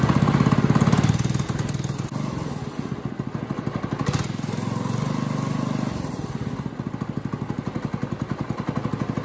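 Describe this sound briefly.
Small 79cc 3-horsepower single-cylinder OHV go-kart engine being recoil-started.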